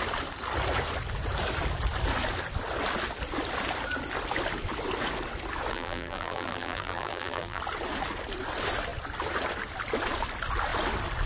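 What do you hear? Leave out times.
Bicycle wheels churning through knee-deep floodwater on a road, a steady swishing and sloshing that surges in quick regular pulses.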